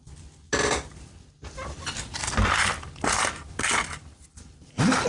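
Hands handling a plastic pot of potting mix and perlite over a plastic tray: short rustles and light clicks, several of them. Near the end comes a louder, brief sound that rises and then falls in pitch.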